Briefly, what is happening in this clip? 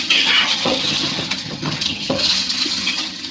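Masala of whole spices being roasted with onion in a little oil in a pan, sizzling steadily while a spoon stirs and scrapes it in repeated strokes.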